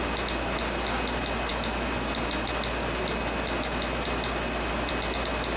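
Typing on an iPhone touchscreen: quick, irregular keyboard clicks, several a second with short pauses, over a faint steady hiss.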